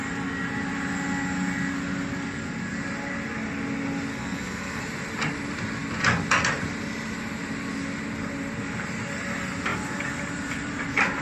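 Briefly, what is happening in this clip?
Cat 320D excavator's six-cylinder diesel engine running steadily under digging load, with the hydraulics working. The steel bucket scrapes through rocky soil and clanks sharply against stones several times.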